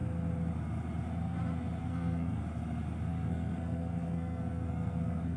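Diesel engines running steadily at low revs: a Mitsubishi Fuso Fighter six-wheel dump truck idling while a Kobelco SK200 excavator digs beside it.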